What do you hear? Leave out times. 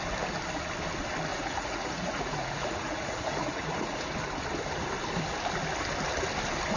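A small stream flowing steadily, with a continuous rushing hiss of water.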